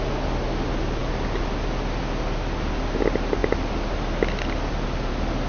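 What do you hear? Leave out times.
Steady low hum inside a parked SUV's cabin.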